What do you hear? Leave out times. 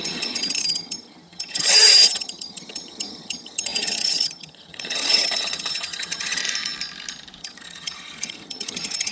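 Fishing reel being cranked to bring in a hooked bass.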